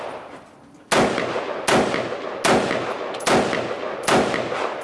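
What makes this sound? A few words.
rifle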